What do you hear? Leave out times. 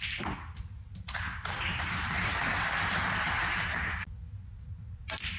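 Sharp clicks of snooker balls and cue.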